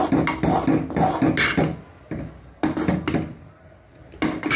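Metal spoon stirring thick oats porridge in a metal pot, scraping and clinking against the pot in quick strokes for about two seconds, then a few scattered scrapes with quiet gaps between.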